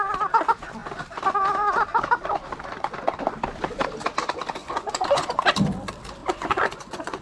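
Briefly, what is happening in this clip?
Domestic chickens clucking and calling.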